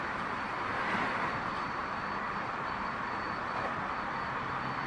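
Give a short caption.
Tobu 30000 series electric train heard from inside the car, running at a steady speed: a continuous rumble of wheels on rail with a steady high whine.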